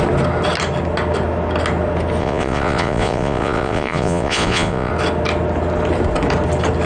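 Irregular light metallic clicks and knocks from hand work on a CNC milling machine's Z-axis slide, over a steady low hum.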